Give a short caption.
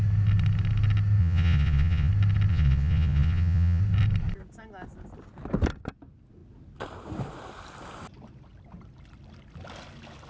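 Tow boat's engine running steadily at speed, with rushing wind and water.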